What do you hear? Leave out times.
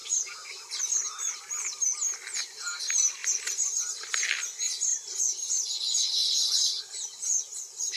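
Baya weavers chattering: a dense run of quick, high notes.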